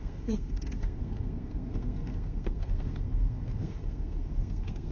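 Chevrolet Tahoe in four-wheel drive pushing through snow, heard from inside the cab: a steady low engine and road rumble with a few light knocks.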